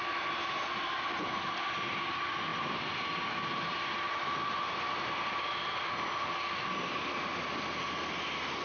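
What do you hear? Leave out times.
Jet engines of a Boeing 737-600 running loud and steady as the airliner lands and rolls out.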